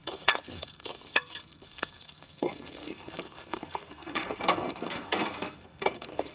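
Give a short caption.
Whole spices (cinnamon sticks, cloves, cardamom pods, dried red chillies, seeds) sizzling softly in hot oil in an aluminium pot, stirred with a metal ladle that clicks and scrapes against the pot now and then. This is the spices being fried first to release their aroma.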